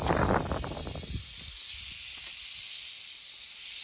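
Western diamondback rattlesnake rattling its tail in a steady high buzz, the warning of an agitated snake. A low rumble sits under the buzz for about the first second and a half.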